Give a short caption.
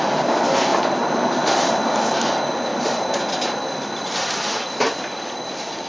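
Rail-guided cabin of the Via Balbi–Corso Dogali lift rolling along its tunnel track, a steady rumble with a faint high whine that fades gradually as the cabin slows into the station.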